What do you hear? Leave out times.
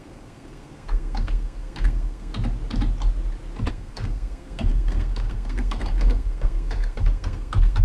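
Typing on a computer keyboard.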